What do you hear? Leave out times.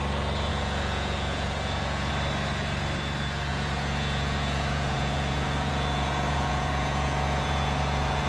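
Scania G480 truck's engine running steadily, driving its cab-mounted compressor, which blows air into the bulk cement tanker to pressurise it for discharge.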